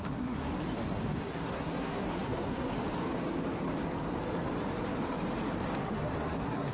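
Steady road traffic noise from cars on the street alongside, a continuous low rumble.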